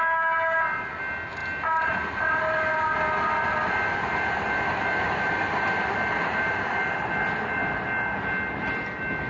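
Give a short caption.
Train horn sounding for a grade crossing.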